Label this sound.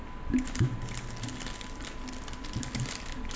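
clicking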